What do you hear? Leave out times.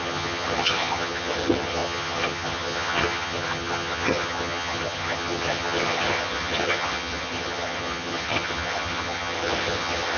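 Sparse light clicks and taps of a utensil against a ceramic plate and a clay pot as pieces of cooked chicken are lifted out and served.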